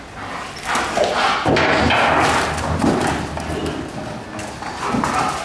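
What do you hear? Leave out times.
A German shepherd scrambling through a heap of rubber tires after a ball: tires thumping and shifting, with paws scuffling on concrete.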